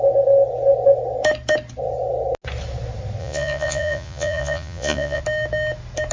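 Morse code (CW) tones from a Venus SW-3C QRP transceiver. First a received CW signal beeps through a narrow band of receiver hiss. After a brief dropout, a cleaner, slightly higher sidetone keys on and off with a sharp click at each element as the operator sends Morse.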